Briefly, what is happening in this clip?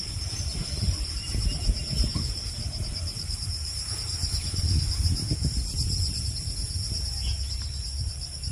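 Steady, high-pitched insect chirring with a fast fine pulse, over a low rumbling noise.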